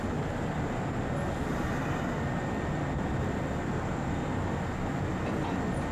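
Steady interior running noise of a Kintetsu commuter train, a low rumble with hiss, as it slows into a station stop.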